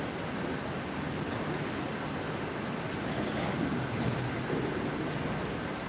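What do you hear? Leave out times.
Steady hiss of background noise.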